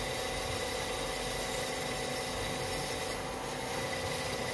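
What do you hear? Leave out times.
Metal lathe cutting a steel bushing: the machine runs with a steady hum and whine while the tool shears off a continuous hissing chip.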